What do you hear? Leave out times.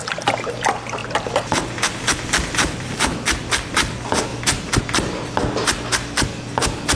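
Raw eggs being beaten in a stainless steel pan with quick sloshing strokes.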